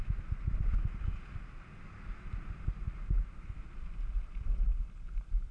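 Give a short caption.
Mountain bike riding over a dry dirt singletrack: wind buffeting the camera microphone and irregular low thuds and rattles as the bike hits bumps.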